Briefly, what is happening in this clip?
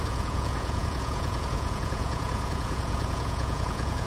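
Large band sawmill machinery running steadily, a continuous mechanical drone with a steady hum in it that does not change.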